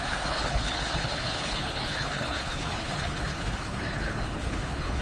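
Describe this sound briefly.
Steady low rumble of outdoor city ambience, with no single event standing out.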